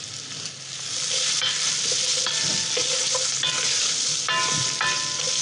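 Chopped carrots and celery sizzling in hot oil in an enamelled pot, being stirred with a wooden spoon. The sizzle swells about a second in, and the spoon knocks against the pot about six times, some knocks leaving a short ring.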